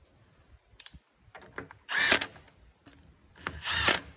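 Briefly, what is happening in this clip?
Red Milwaukee Fuel cordless drill running in about six short bursts, running down the screws on a tractor hydraulic control valve cover.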